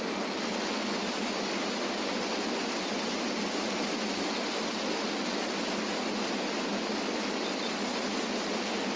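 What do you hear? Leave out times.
Small waterfall pouring over rocks into a river pool: a steady, unbroken rush of water with almost no low rumble.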